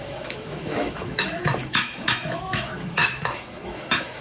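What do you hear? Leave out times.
Forks and a spoon clicking and scraping against plates while noodles are eaten.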